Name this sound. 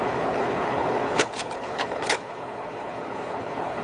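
slide projector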